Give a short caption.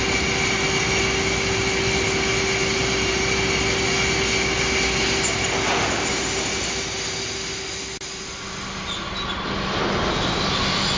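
Loud, steady rushing roar of liquid and gas venting through a large insulated process vent pipe in slug flow.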